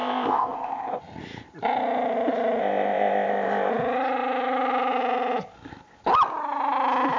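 Dog vocalising while being petted. In the middle it makes one long, steady, drawn-out moan lasting nearly four seconds. About half a second in and again near the end it gives short yips that rise and fall in pitch.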